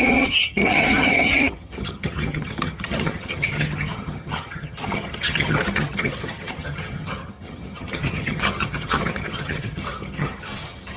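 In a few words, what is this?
dog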